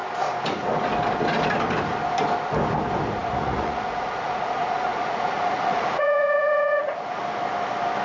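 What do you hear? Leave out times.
Level-crossing alarm ringing steadily while the train stands.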